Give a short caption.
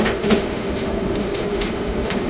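Handling noise: a few brief rustles and clicks.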